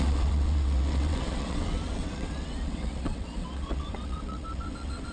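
Airflow rushing loudly around the DG-1000 glider's cockpit during an aerobatic manoeuvre, with a heavy low rumble that eases about a second in. A beeping variometer tone glides up in pitch and then slowly falls back as the glider climbs.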